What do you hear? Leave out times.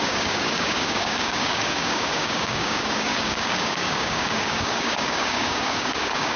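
Steady rushing of a rocky mountain river, an even hiss with occasional faint ticks.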